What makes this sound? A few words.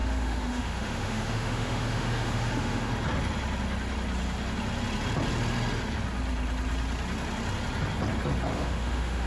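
garbage truck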